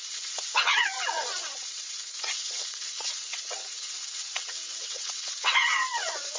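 Fish roe sizzling as it is stir-fried in an iron wok, with a steady hiss and light scraping ticks of stirring. Two cries falling in pitch cut across it about half a second in and about five and a half seconds in, and a wavering call begins near the end.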